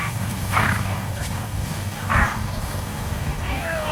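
Horses at a distance: a pitched whinny with bending pitch and three short, breathy snorts about a second and a half apart, over a low rumble of wind.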